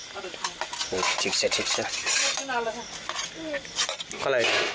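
Steel spoon scraping and clinking against stainless steel plates and a steel pot as cooked rice is served, a run of sharp clicks and scrapes. A brief voice-like sound comes near the end.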